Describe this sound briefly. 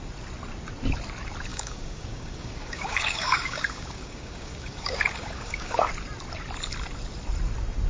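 Gentle surf on a beach.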